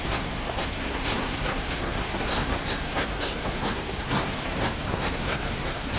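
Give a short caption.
European hedgehog courtship snorting.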